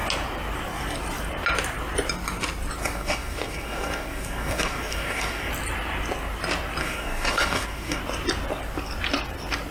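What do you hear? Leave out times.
Close-miked chewing of a mouthful of spicy smoked sausage and white rice, with many small, irregular mouth clicks.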